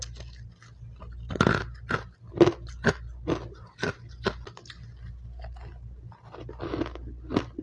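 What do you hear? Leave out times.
A person biting and chewing refrozen powdery matcha ice: a fast, crisp run of crunches, with a couple of brief lulls between mouthfuls.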